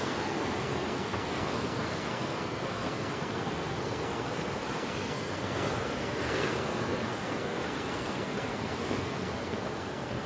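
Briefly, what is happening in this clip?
Heavy surf breaking against the rocks at the foot of a sea cliff: a steady rushing wash of waves that swells and eases slowly.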